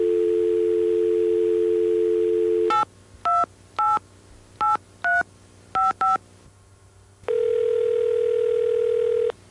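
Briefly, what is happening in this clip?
Landline telephone call being placed.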